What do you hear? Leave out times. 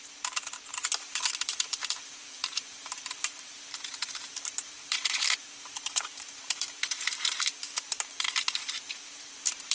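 Plastic Snap Circuits parts being handled and snapped onto the clear plastic base grid: irregular light clicks and clatter of plastic pieces.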